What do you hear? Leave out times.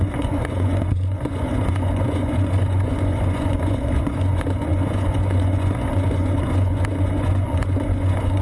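Steady loud drone and rumble of a bicycle rolling on asphalt, heard through a seat-post-mounted GoPro Hero 2 in its housing: road vibration and wind carried into the camera.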